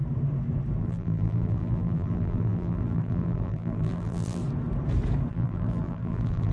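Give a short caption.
Cabin noise inside a moving Honda Civic cruising at about 35 mph.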